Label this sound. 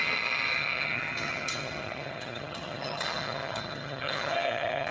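scoreboard horn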